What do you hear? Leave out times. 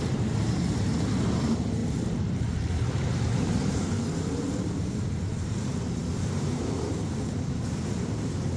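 Several demolition derby cars' engines running hard together, their pitch repeatedly rising and falling as the drivers rev up and back off between hits.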